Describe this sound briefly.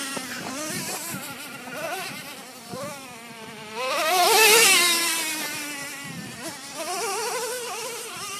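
Radio-controlled truck's motor buzzing, its pitch rising and falling as the throttle is worked.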